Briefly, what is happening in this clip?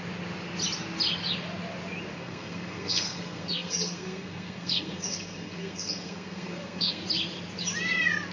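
Cats meowing a few times while eating, with frequent short high chirps from small birds and a faint steady low hum underneath.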